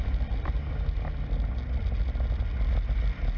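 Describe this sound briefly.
ATV engine running while riding a dirt trail.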